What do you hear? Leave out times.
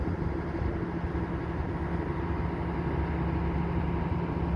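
Steady low mechanical drone holding one constant pitch.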